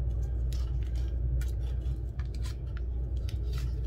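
A green pleated wrapper cup crinkling as a mochi is peeled out of it by hand: a run of short, irregular crackles over a steady low hum.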